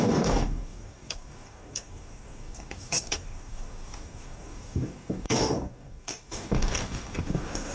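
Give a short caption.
Handling and movement noises as a person carries a camera through a house.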